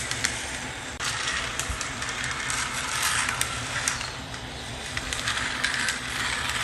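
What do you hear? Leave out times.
Model tram running along the diorama's track: a small electric motor and wheels on the rails making a light, steady clicking rattle that swells and fades several times as the tram comes past.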